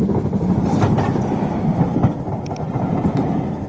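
A passing train: a steady rumble with a low hum under it and a few sharp clicks.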